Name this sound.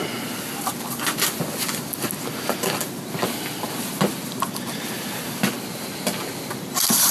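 RC helicopter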